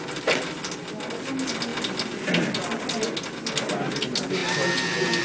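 Paper towels rustling and crumpling as hands are dried, with a sharp click about half a second in. Near the end a motorized paper towel dispenser starts up with a steady whine as it feeds out a towel.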